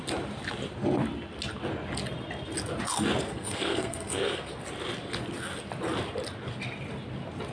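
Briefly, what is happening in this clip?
Close-up chewing of a hand-mixed mouthful of rice, chicken curry and crumbled fried papad, with wet mouth noises and a few sharp crunches as the crisp papad breaks between the teeth.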